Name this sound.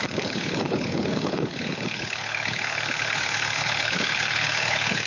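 tractor engine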